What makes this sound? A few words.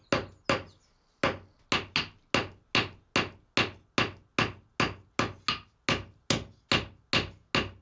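hammer on anvil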